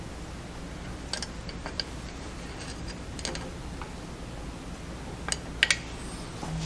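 A few faint, irregularly spaced clicks and taps of a hand tool turning the oil pump drive shaft, down through the distributor bore of a small-block Chevy engine.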